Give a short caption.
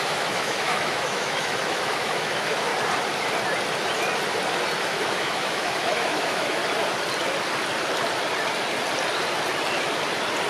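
Shallow river rushing steadily over rocks: a constant, even roar of flowing water over a riffle.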